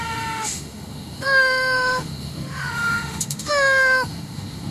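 Domestic calico cat meowing four times, each call under a second long and dropping in pitch at its end.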